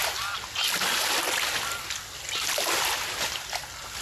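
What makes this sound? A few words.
clothing rustle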